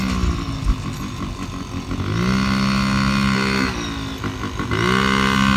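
Yamaha PW50's 50cc two-stroke single revving under throttle as the mini bike is ridden on grass: the engine falls off about half a second in, climbs and holds, drops again past the middle, then climbs and holds once more before falling off at the end. A couple of short low knocks sound about half a second and half a second in.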